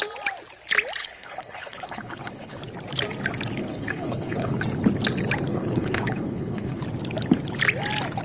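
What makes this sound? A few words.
aquarium water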